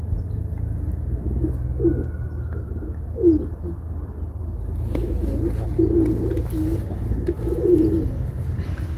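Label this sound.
pigeon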